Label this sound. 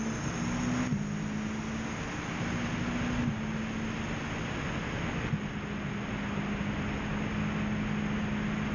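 motorcycle engine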